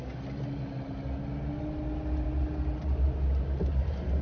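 Ram ProMaster van driving, heard from inside the cab as a steady low engine and road rumble. A faint engine tone climbs slowly over the first few seconds as the van gathers speed.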